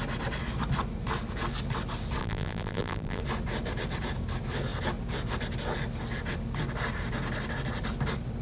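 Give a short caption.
Pencil scratching on paper in short shading strokes, with many brief breaks as the pencil lifts.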